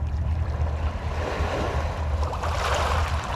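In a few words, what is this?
waves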